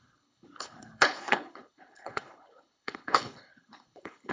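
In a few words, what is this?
handling noise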